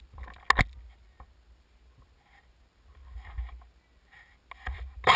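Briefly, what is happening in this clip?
Wind rumbling on the microphone.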